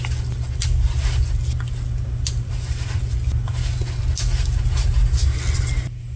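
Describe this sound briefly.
Screwdriver working on the small screws of a chainsaw carburetor's diaphragm cover: faint scraping with a few sharp metal clicks, over a low steady hum.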